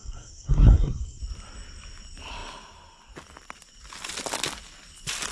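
Footsteps and rustling through dry leaves and undergrowth, in a few short bursts in the second half, after a low thump about half a second in.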